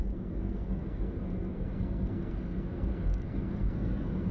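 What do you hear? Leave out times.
A car driving slowly on a paved road, its engine and tyre noise a steady low rumble.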